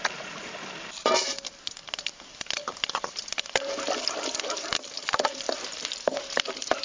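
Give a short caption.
A stream flowing steadily over rocks.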